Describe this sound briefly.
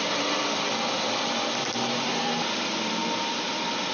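Steady background hiss and hum, with a few light clicks of plastic being handled.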